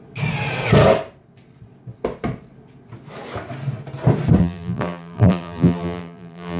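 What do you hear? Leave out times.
Cordless drill driving drywall screws into a plywood drawer box.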